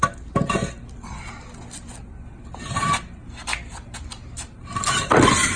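Metal masonry line clamp clicking as it is fitted onto the edge of a concrete block, then a loud sharp clack near the end as the tied line is yanked hard and jerks the clamped block.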